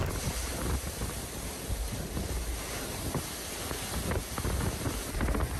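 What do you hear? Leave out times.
Typhoon wind gusting with heavy rain, the gusts buffeting the microphone in uneven rushes.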